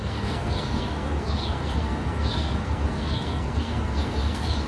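A bird chirping over and over, short falling chirps every half second to a second, over a steady low hum.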